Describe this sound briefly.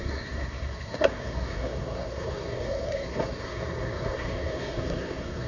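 Garden-railway model train with a faint low hum throughout.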